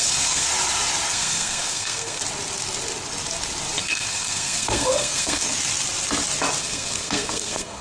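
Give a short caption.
Suji batter sizzling on a hot, greased tawa.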